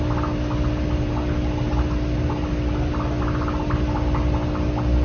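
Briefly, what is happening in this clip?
Aquarium air pump and filter running: a steady hum with small irregular bubbling and trickling of water.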